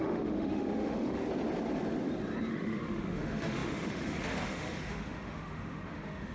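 Steady rumble of an amusement-ride train running along its track, with faint wheel squeal, slowly fading.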